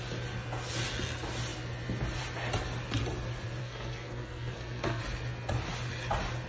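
Hair being cut with scissors: a few short, sharp snips spaced irregularly, with soft rubbing of fingers and comb through the hair, over a low steady hum.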